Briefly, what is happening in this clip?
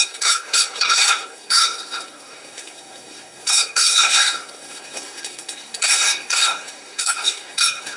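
Metal spoon scraping and clinking against a small cast iron skillet as cooked mushrooms are scooped out, in bursts of several quick strokes with short pauses between, each stroke ringing briefly.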